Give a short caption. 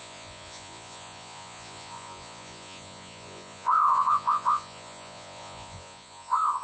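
Zebra dove (perkutut) decoy calls.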